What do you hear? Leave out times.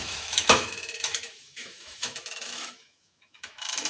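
Wooden wardrobe door being handled on its metal hinge.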